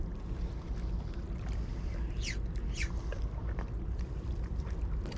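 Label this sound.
water waves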